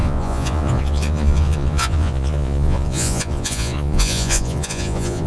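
Spicy instant noodles being slurped and chewed, with chopsticks clicking and scraping against the tray, over a steady low hum inside the car.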